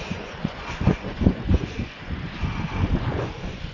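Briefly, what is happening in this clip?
Camera handling noise from a camera held in the teeth: irregular low knocks and rubs, over wind buffeting the microphone.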